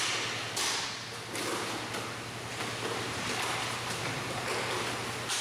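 Inline roller hockey play on an indoor rink: a few brief scraping swishes of skate wheels and sticks on the floor, with occasional knocks, over a steady low hum.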